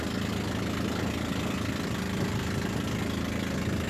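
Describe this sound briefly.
Outrigger boat's engine running steadily under way, with the rush of wind and water spray, heard from on board.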